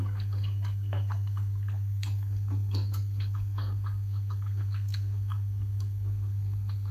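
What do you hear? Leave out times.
Close-miked chewing and crunching of raw vegetables eaten with chili paste: many quick wet mouth clicks and crackles.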